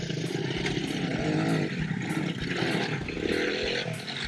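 Off-road vehicle engines running and revving, their pitch rising and falling several times.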